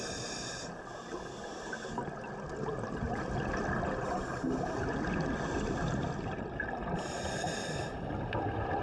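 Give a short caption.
Scuba diver breathing through a regulator underwater.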